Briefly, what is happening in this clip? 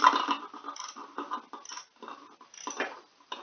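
Socket ratchet wrench clicking faintly in short irregular runs as it is swung back and forth.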